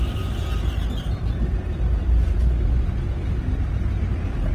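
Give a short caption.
Crankshaft grinding machine running with a steady low hum.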